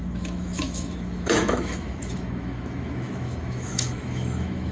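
A few sharp metallic clicks from handling a sewing machine and fabric: the loudest about one and a half seconds in, then a scissors snip cutting the thread about four seconds in.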